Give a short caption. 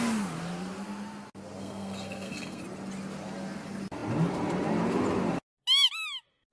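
Street traffic: motor vehicle engines running over a steady low hum.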